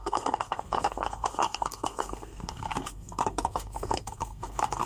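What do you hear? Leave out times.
Fingernails tapping and scratching on thin plastic dessert cups and their foil lids, with the plastic crinkling as a cup is squeezed and turned in the hands. It comes as a dense run of quick little clicks and scratches.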